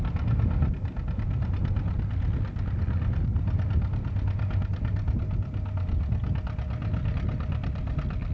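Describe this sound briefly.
John Deere two-cylinder tractor engine labouring under load as it pulls a weight-transfer sled, its exhaust beating in a steady rapid rhythm.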